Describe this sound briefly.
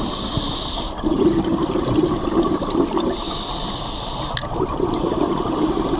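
Scuba diver breathing through a regulator underwater.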